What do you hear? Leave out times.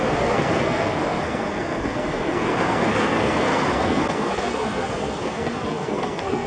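Ocean surf breaking and washing up a sandy beach.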